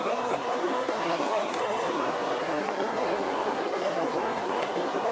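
Shallow creek water flowing over a riffle: a steady, even wash of running water.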